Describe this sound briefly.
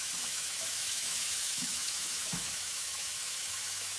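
Starch-coated crab pieces frying in hot oil in a nonstick pan: a steady sizzle. Scattered sharp taps and clicks break in now and then.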